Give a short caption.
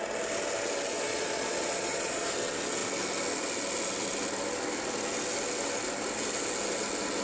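Water-cooled glass band saw running and cutting through a sheet of stained glass: a steady, loud motor sound with a high hiss from the blade grinding through the wet glass.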